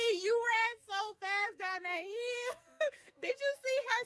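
A high-pitched voice making a run of wordless, drawn-out sounds. Several are held for about a second at a steady pitch, with short breaks between them.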